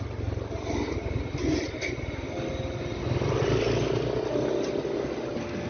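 Motorcycle engine running steadily while riding slowly along a street, with street noise around it.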